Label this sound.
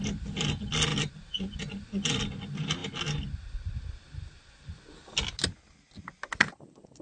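pulley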